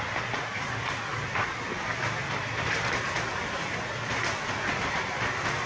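Steady outdoor background hiss with a low hum under it, broken by scattered short clicks and ticks.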